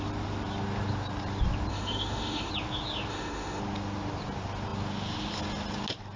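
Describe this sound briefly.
Birds chirping faintly over a steady low hum.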